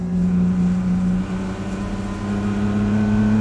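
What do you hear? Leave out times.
In-car sound of a Porsche Spec Boxster's flat-six racing engine at high revs. It drops in pitch under braking.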